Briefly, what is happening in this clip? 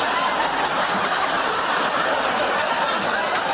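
Studio audience laughing steadily, a dense crowd of laughter with no break.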